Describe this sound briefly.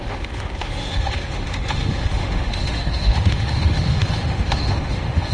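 Wind buffeting the microphone and tyre noise on pavement from a moving bike, with many small rattling clicks, growing louder as it picks up speed.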